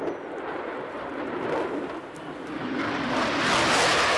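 F-35C's single Pratt & Whitney F135 afterburning turbofan running in a high-G turn with a deep rumble. It grows much louder about three seconds in, with the afterburner lit.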